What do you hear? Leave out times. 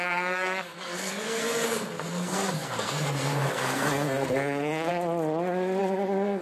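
Small four-cylinder rally cars revving hard past the camera one after another on a gravel stage. The engine note climbs and drops again and again as they shift gears and lift off, and the tyres rush on loose gravel.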